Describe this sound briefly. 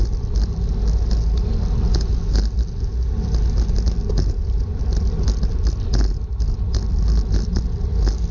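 Wind rushing over the microphone of a GoPro on a bicycle racing at speed, a loud, steady low rumble scattered with short ticks and clicks.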